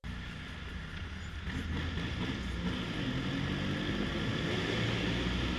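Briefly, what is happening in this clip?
Car driving through a road tunnel.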